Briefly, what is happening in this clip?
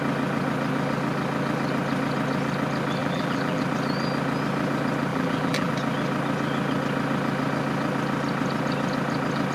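Vehicle engine idling, a steady low hum that does not change, with faint short high chirps now and then.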